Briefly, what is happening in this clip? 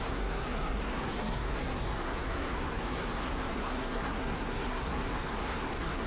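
Steady rain falling: an even, unbroken hiss of many drops.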